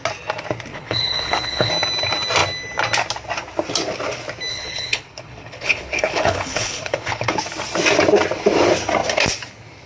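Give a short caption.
Clicks, knocks and rustles of an inverter circuit board being handled on a workbench.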